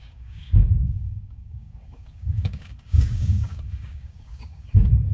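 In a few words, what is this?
eating sounds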